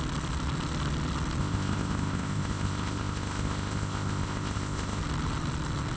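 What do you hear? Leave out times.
Quadcopter's electric motors and propellers whirring heard from the onboard camera in low flight.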